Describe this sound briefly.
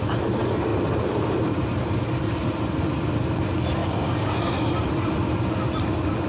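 Steady low rumble of background noise with no speech, broken by a few faint clicks.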